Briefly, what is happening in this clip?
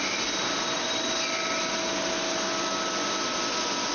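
Heckert HEC 800 horizontal machining centre running: a steady hiss with faint humming tones.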